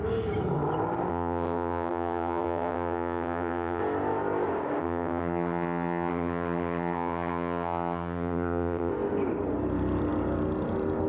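Volkswagen Golf R32 Mk4's 3.2-litre VR6 and a second car launching and accelerating hard down a drag strip. Engine notes rise in pitch and drop back at each gear change, then settle into a steadier note in the last few seconds.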